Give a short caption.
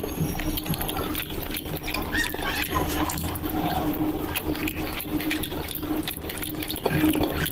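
Fingers squishing and mixing watery fermented rice (panta bhat) in a clay bowl, with small wet squelches and clicks, and mouth sounds of chewing by hand. A faint steady hum sits underneath.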